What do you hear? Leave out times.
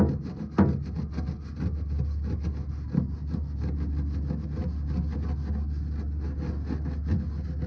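A small wire brush scrubbing rapidly back and forth along the steel slide rails of a vintage Snap-on KR61 tool box, a dense scratchy rasping, wet with Simple Green cleaner.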